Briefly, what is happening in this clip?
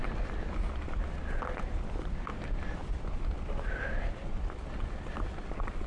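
Mountain bike rolling fast over a dry, stony forest dirt trail: tyre noise with a steady low rumble of wind on the microphone, and scattered sharp clicks and rattles from stones and the bike.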